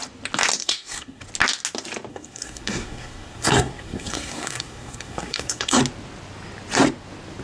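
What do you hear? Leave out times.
Hands playing with slime, with no talk over it. First a super-thick slime gives sharp, separate pops and clicks as air pockets burst.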